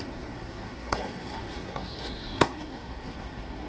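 Tennis ball struck by rackets in a baseline rally: two sharp hits about a second and a half apart, the second louder, with a couple of fainter knocks between.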